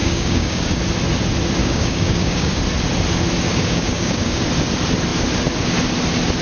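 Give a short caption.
Towboat's engine running steadily at speed, a low drone under the rushing, churning wake water, with wind buffeting the microphone.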